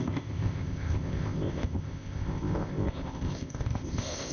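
Wind buffeting the microphone as a steady low rumble, with faint short clicks over it.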